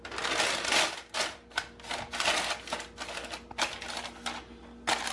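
Parchment paper crinkling in quick irregular bursts as a ball of bread dough is pressed down into a parchment-lined glass bowl, starting about a third of half a second in.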